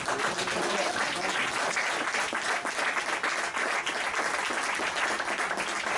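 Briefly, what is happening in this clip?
Spectators applauding steadily, a dense patter of many hands clapping.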